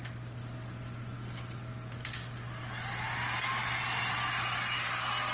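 A few handling clicks, then a heat gun switched on about halfway through: its fan spins up with a rising whine into a steady blowing rush.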